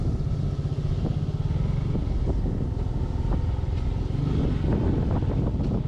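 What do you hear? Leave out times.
Motorcycle engine running while riding at a steady pace, its note rising and falling a little, with wind rushing over the microphone.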